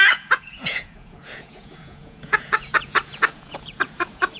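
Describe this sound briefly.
Mallard ducklings peeping in quick runs of short, high notes, with a few louder single calls from a broody bantam hen.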